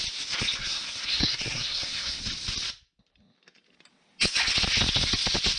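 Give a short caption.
Compressed-air blow gun blasting rinse water out of a Solex 34 PICT-3 carburetor body.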